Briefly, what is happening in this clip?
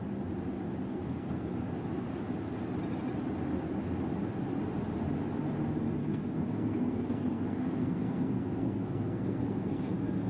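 Inside a moving route bus: the steady drone of the engine and drivetrain with road and tyre noise, holding an even level.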